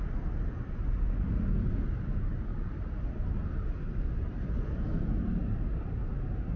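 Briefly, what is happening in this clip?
Outdoor street ambience.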